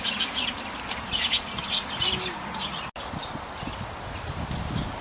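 Two goats butting heads: a sharp knock right at the start, with small birds chirping repeatedly over the pen. After a short dropout about two and a half seconds in comes low rustling and shuffling on straw.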